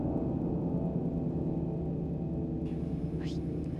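Dramatic background score holding a low sustained drone chord that slowly fades, with a short rising swish near the end.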